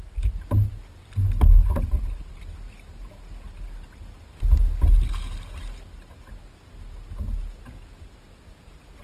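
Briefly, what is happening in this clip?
Water slapping and sloshing against a sea kayak's hull, heard as uneven low knocks and rumbles in bursts, several of them loud.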